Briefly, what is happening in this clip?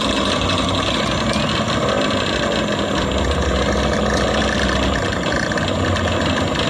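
Engine running steadily with a low rumble.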